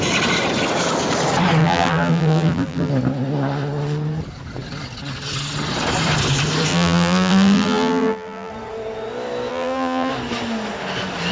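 Rally cars passing at speed one after another, engines revving up and dropping through gear changes, with tyre noise. The sound cuts abruptly twice as one car's pass gives way to the next.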